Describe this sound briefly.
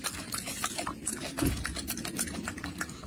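Golden snub-nosed monkey eating a mandarin orange: dense, irregular wet clicking and smacking of chewing and peeling, over a steady low murmur.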